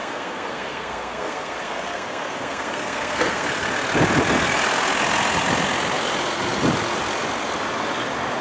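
A van drives past close by. Its engine and tyre noise swells about three and a half seconds in and fades over the next few seconds, with a few brief knocks as it goes by, over steady outdoor background noise.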